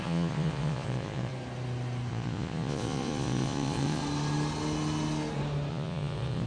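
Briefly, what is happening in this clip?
Kawasaki Z900's inline-four engine through an Ixil SX1 full exhaust system, riding through corners: the revs climb and fall again and again, with a few sudden drops in pitch as it shifts gear.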